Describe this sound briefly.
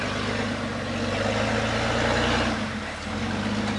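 2003 Jeep Wrangler TJ's engine running at low revs while rock crawling.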